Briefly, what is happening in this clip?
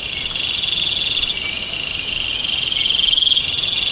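Night insects chirping in regular repeating bursts.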